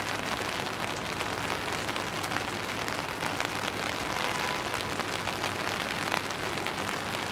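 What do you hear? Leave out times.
Steady rain falling and pattering on surfaces, an even hiss throughout.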